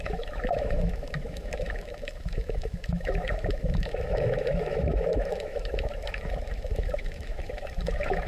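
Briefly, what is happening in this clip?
Muffled water sloshing and gurgling as picked up by a camera held underwater, with scattered sharp clicks and knocks on the housing.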